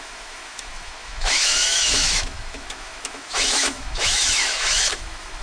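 DeWalt cordless drill run in three short bursts, the motor's pitch rising and falling with each pull of the trigger, its bit in a hole in the welder's steel side panel.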